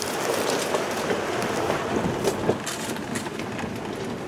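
Inside the cab of a Toyota driving slowly over a rough dirt track: a steady noise of tyres and body with frequent irregular rattles and clicks.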